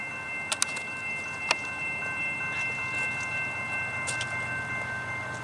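BNSF intermodal freight train approaching: a low rumble that grows about four seconds in, under a steady high multi-note tone held throughout. A few sharp clicks stand out, two close together about half a second in and one about a second later.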